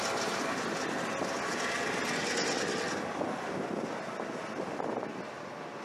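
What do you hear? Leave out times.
Diesel-hauled passenger train passing close below: coaches rolling over the rails.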